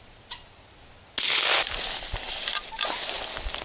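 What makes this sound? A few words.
rifle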